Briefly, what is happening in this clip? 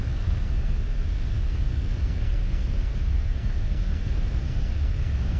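Steady roar of a waterfall close by: an even rushing noise with a heavy low rumble.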